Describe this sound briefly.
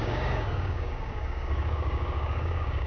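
Motorcycle engine running under way, its low drone stepping up and down in pitch as revs change.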